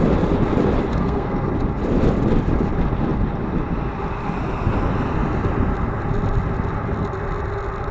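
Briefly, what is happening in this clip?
Steady wind noise buffeting a bicycle-mounted action camera's microphone while riding along a highway, a low, even rumble throughout.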